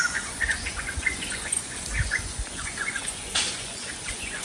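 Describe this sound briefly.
Birds chirping and calling.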